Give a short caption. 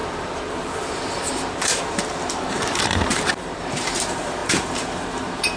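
Aluminium tool parts handled on a workbench: scattered clicks and knocks of metal against metal and wood.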